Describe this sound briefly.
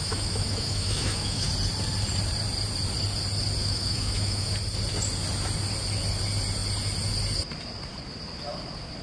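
Steady high-pitched drone of insects.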